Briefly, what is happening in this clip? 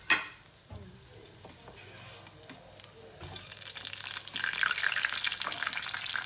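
Breadcrumb-coated bread slices shallow-frying in hot oil in a pan, a steady fine sizzle and crackle.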